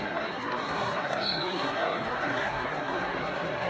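Arena crowd noise: many overlapping voices of spectators and coaches calling out at once. A brief high tone sounds about one and a half seconds in.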